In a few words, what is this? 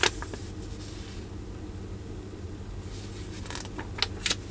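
paper and plastic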